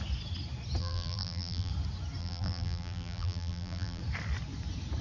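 Outdoor rural ambience: a steady low rumble with scattered short clicks, and faint high calls from fowl or birds about a second in and again near the middle.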